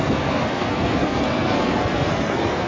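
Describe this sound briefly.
Ocean surf breaking on a rocky lava shoreline, a steady rushing wash, with wind rumbling on the microphone.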